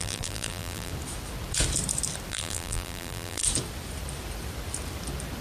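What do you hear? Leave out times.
Small screwdriver working the screws out of the face of a Kaba Ace dimple lock cylinder: faint, scattered small metallic clicks and scrapes.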